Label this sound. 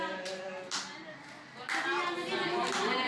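singing group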